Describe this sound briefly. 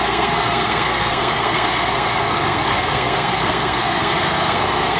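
Fire truck engines running.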